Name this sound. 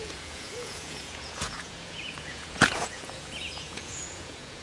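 bird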